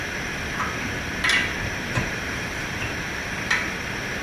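Wrench tightening the nuts that hold a cover plate over a two-stroke engine's exhaust port: four light, separate clicks spread irregularly over a few seconds.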